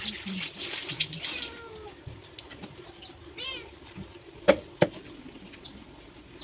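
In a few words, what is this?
tap water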